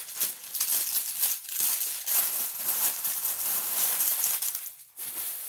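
Plastic wrapping and paper stuffing crinkling and rustling as a new handbag is handled and unwrapped, with a brief lull about five seconds in.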